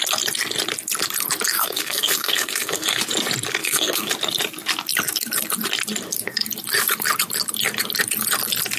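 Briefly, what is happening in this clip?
Close-miked wet chewing and lip smacking of raw beef sashimi, a dense run of small sticky clicks.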